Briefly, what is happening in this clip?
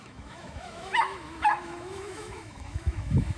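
Dogs barking in short, sharp barks.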